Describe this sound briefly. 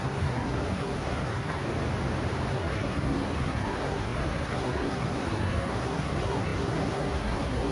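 Waterfall cascading over rock shelves: a steady, loud rush of water.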